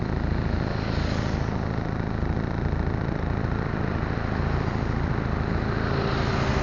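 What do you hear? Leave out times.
Vehicle engine idling with a steady low rumble.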